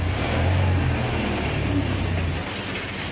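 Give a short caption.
Engine of a large 22,500 lb Yale riggers forklift running loud and low, revving up and down repeatedly.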